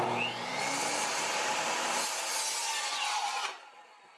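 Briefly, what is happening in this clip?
A string of sharp wooden knocks as pallet boards are handled and fitted to the coop's frame.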